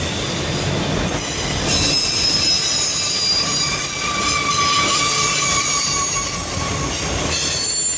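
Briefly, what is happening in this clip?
Loaded autorack freight cars rolling past close by: a steady rumble of steel wheels on rail, with high-pitched wheel squeals coming and going throughout.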